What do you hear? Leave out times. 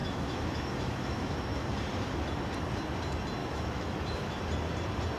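Freight cars of a CSX train rolling steadily past, steel wheels running over the rails.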